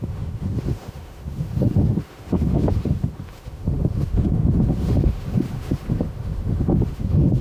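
Wind buffeting the microphone in uneven gusts, a low rumble that rises and falls.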